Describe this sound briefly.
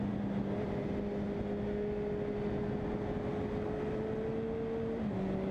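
Suzuki Bandit's inline-four engine running under way at steady road speed, its pitch rising and falling gently through the bends.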